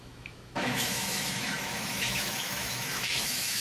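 Bathroom sink faucet running steadily into the basin for about three seconds. It comes on about a second in and is shut off abruptly just before the end.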